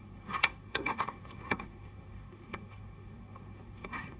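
A few irregular light clicks and taps from handling, the sharpest about half a second in and a small cluster just after, over a faint steady low hum.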